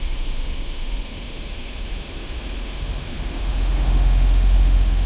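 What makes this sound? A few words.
rumble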